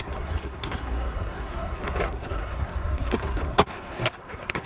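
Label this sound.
network cables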